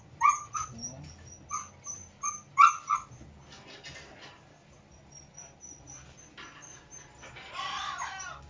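A dog barking in a rapid series of short, high yips, about three a second, then breaking off and starting again near the end.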